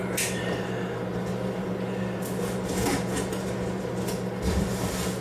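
Cardboard shipping box being opened by hand: a few scattered scrapes, rustles and knocks of the cardboard over a steady low hum.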